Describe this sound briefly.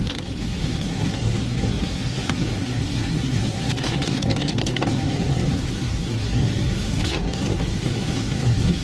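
Heavy rain falling on a 2011 Infiniti EX35, heard from inside the cabin as a steady patter and hiss on the roof and windshield, over the low rumble of its tyres on the wet road.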